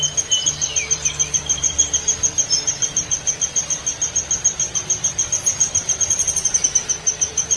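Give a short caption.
Woodpecker calling.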